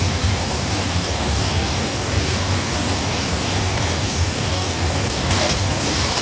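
Steady rushing of a river flowing, an even hiss, with a short rustle about five and a half seconds in.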